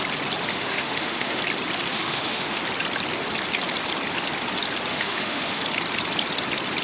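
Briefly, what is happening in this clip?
Running water of a stream, trickling steadily.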